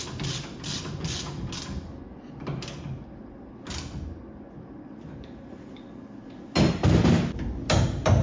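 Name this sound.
ratchet wrench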